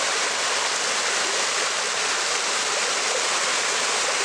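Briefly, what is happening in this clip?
Water of a rocky jungle waterfall cascading and splashing over boulders.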